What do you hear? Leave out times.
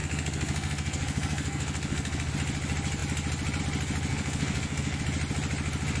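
Band sawmill running with a steady, unchanging engine-like drone.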